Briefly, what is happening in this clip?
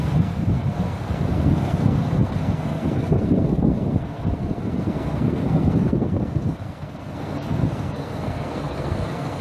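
A 2013 International ProStar semi truck's MaxxForce 13 six-cylinder turbo diesel runs steadily with a constant hum.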